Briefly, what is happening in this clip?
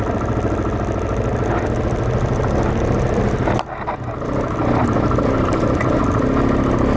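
Yamaha Grizzly ATV's single-cylinder four-stroke engine idling steadily.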